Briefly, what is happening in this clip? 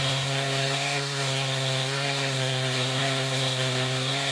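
Husqvarna 440e two-stroke chainsaw running at full throttle while cutting through a log. The engine note holds steady, sagging briefly a few times as the chain loads up in the wood.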